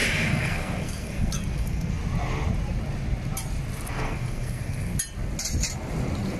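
Busy street ambience: a steady low traffic rumble with a few sharp clinks and taps scattered through it.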